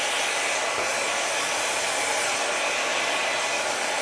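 Handheld hair dryer blowing steadily, drying the glued hairline of a lace-front wig.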